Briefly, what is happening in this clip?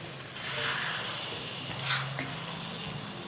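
Banana flower pickle frying in oil in a steel pan, sizzling steadily as it is stirred and cooked down to thicken, with two sharp clinks of the spoon against the pan.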